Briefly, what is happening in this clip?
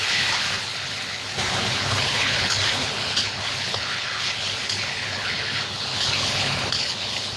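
Onion and garlic sizzling in oil in a stainless steel wok, stirred with a spatula that clicks against the metal.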